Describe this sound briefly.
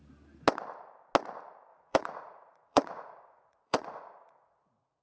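Five pistol shots fired in quick succession.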